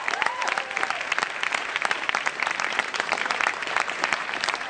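Audience applauding steadily, dense clapping, with a brief cheer rising and falling in pitch about half a second in.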